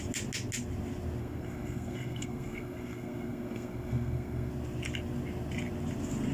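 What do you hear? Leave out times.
Small plastic toy doll's suitcase handled between the fingers, giving sharp plastic clicks.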